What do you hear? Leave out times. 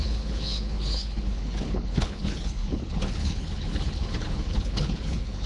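Vehicle engine running steadily with a loud low rumble.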